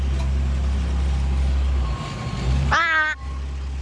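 A work vehicle's engine running with a steady low drone, with faint repeated backup-alarm beeps. About three seconds in, a short pitched, voice-like call lasting about a third of a second.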